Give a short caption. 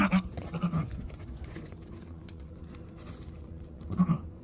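Goats bleating.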